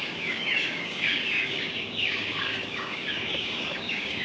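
A flock of young meat chickens peeping: many short, high, falling peeps overlapping without a break.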